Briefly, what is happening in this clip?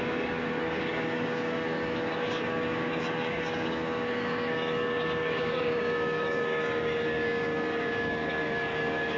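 Cabin noise of an Airbus A320-family jet climbing after takeoff: a steady engine and airflow drone carrying several steady humming tones.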